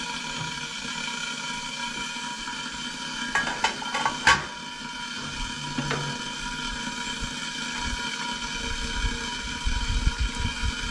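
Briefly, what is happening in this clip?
Soup simmering in a stainless steel pot, a steady watery hiss.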